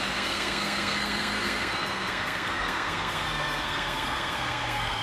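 Turbocharged Pontiac Solstice's Ecotec four-cylinder running on a chassis dyno, the rear tyres turning the roller. It makes a steady drone whose pitch slowly drops, easing off in two steps in the second half.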